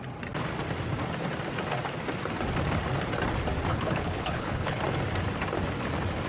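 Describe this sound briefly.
Rain falling, a steady patter with scattered louder drops.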